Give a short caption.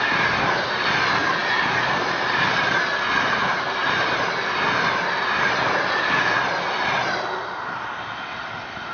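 A ChS2T electric locomotive hauling a passenger train passes at speed.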